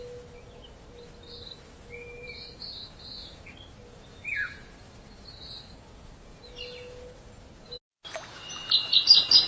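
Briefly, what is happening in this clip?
Birds singing.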